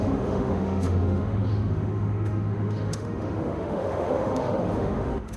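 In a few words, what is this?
motor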